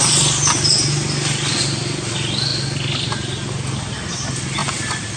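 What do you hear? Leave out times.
Outdoor forest ambience: scattered short, high animal chirps or squeaks.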